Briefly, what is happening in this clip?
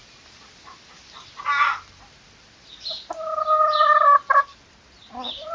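Chickens calling: a few short clucks.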